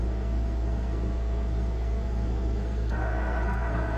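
A steady low hum with a faint hiss while the Yaesu FT-891 transceiver restarts after shutting itself off on transmit. About three seconds in, the receiver's hiss comes back up in the radio's speaker.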